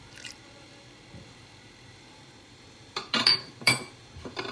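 A few sharp, ringing clinks of a kitchen utensil against a bowl about three seconds in, followed by softer clatter near the end; before that it is mostly quiet.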